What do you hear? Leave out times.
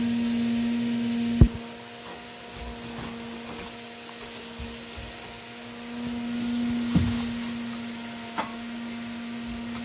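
A steady motor hum with a high whine.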